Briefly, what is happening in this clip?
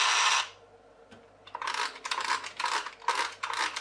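Clockwork motor of a toy RIB's outboard running, its gears whirring steadily with the propeller spinning in air; the gears have just been sprayed with lubricant.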